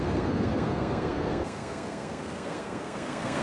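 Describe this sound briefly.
Ocean surf washing in over shallow water, swelling and fading as waves break and run up the sand.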